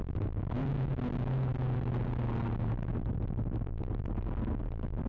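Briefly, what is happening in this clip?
Honda CRX with a swapped-in B18C 1.8-litre DOHC VTEC four-cylinder, heard loud from inside the cabin while driving. The engine note holds steady for a long stretch.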